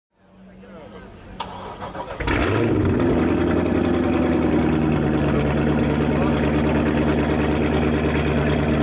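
A car engine starting about two and a half seconds in, then idling loudly and steadily.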